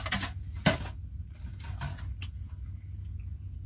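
Aluminium foil food tray being handled, with a few light crinkles and sharp clicks, alongside quiet chewing, over a steady low hum.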